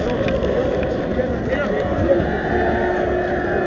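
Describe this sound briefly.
Many people talking at once: indistinct, overlapping voices of a crowd, with no one speaker standing out.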